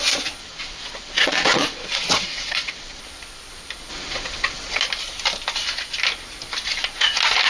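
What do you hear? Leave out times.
Handling noises from unpacking a cordless drill kit: a cardboard box and plastic battery pack and charger being picked up, moved and set down on a desk, giving scattered clicks, knocks and rustles.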